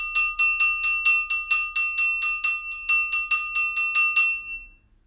Sound effects > Other
Glass applause 13
A series of me recording multiple takes in a medium sized bedroom to fake a crowd. Clapping/talking and more original applause types, at different positions in the room. This glass applause series was done with different glasses and coffee spoons. With hindsight, I should have done some with water in them... Recorded with a Rode NT5 XY pair (next to the wall) and a Tascam FR-AV2. Kind of cringe by itself and unprocessed. But with multiple takes mixed it can fake a crowd. You will find most of the takes in the pack.
applause, cling, clinging, FR-AV2, glass, individual, indoor, NT5, person, Rode, single, solo-crowd, stemware, Tascam, wine-glass, XY